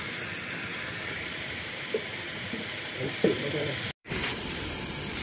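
Steady outdoor background hiss with faint, distant voices now and then. The sound drops out completely for a moment just after three and a half seconds in.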